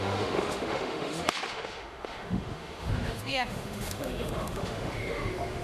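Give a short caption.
Rally car engine on a special stage.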